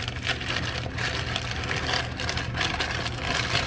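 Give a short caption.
Baked parchment-paper packet being unfolded and pulled open by hand.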